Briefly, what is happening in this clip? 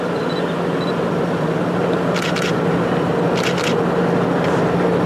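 A steady low engine hum under a wash of wind and water noise.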